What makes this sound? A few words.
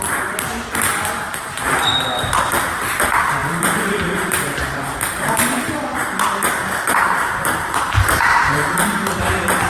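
table tennis ball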